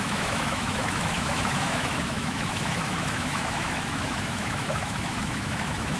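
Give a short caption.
Gentle sea waves washing onto the beach.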